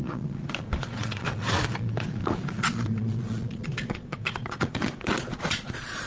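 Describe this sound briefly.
Cardboard shipping box being opened by hand: a snap-off utility knife slicing packing tape, tape tearing, and cardboard flaps scraping and rustling, with scattered clicks and knocks.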